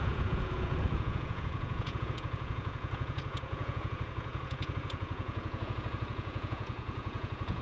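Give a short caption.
Honda CBR150R's single-cylinder engine running as the bike is ridden, with loud rushing noise from the side-mounted camera moving through the air.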